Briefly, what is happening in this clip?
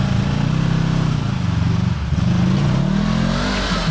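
Off-road 4x4's engine running at low revs while crawling over rocks.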